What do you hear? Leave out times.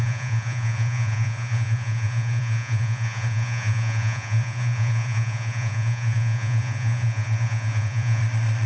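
Drone's electric motors and propellers running loudly at a steady pitch.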